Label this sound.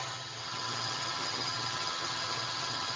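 drill press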